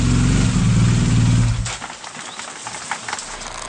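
BMW R1250 GS Adventure's boxer-twin engine running at low revs as the bike rolls to a stop, then switched off about two seconds in. A few faint clicks follow.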